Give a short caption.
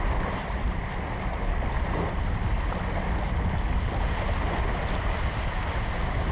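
Wind buffeting the microphone in gusts, over small waves lapping and breaking on a gravel shore.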